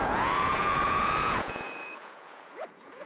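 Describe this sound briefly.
Four ZMX Fusions 2206 2300kV brushless motors on an FPV racing quadcopter, spinning DAL 5040 tri-blade props, screaming as the throttle is punched: a short blip.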